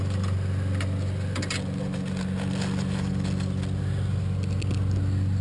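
A steady low mechanical hum, with a few light clicks and plastic crinkles as small screws and a trim clip are dropped into a zip-top plastic bag.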